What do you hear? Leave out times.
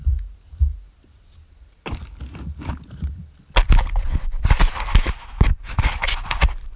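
Handling noise from a camera being picked up off the ground by a gloved hand.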